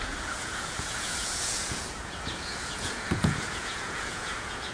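Steady outdoor background with faint bird chirps, and a short low bump about three and a half seconds in as a child reaches the bottom of a plastic playground slide.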